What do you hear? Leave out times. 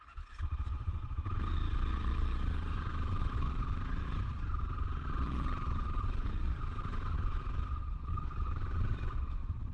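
KTM 640 Adventure's single-cylinder engine running as the motorcycle is ridden off.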